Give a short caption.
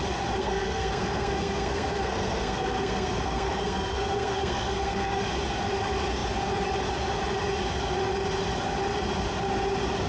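Coal train hopper wagons rolling past: steady wheel and rail rumble with a constant whining tone over it.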